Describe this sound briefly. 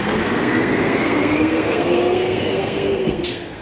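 2010 Peterbilt garbage truck with a Wayne Curbtender automated side-loader body, its diesel engine running as it pulls up to the curb and works its arm.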